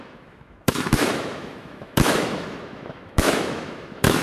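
Pangu 'Brasilian Box' 114-shot fireworks cake firing: about five sharp bangs of bursting shots, the first two close together and the rest roughly a second apart. Each bang is followed by a fading hiss.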